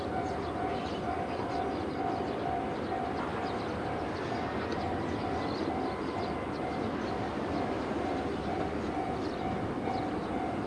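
Railway level-crossing warning bell ringing in a steady pulse, about two rings a second, over a steady low hiss.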